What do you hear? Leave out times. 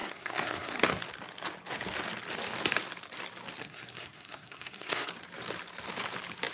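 Packaging being unwrapped by hand, crinkling and rustling, with several sharp crackles.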